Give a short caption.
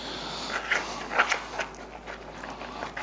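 A spoon scraping and clicking against a plastic bowl in quick, irregular strokes as it stirs and presses a thick cream of rice paste.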